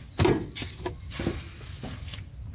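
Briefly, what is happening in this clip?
Small knocks and cloth rubbing from handling a Swaraj tractor's dashboard and body while its engine is off.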